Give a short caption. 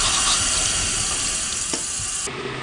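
A toothbrush scrubbing teeth in quick back-and-forth strokes, with a low steady hum underneath.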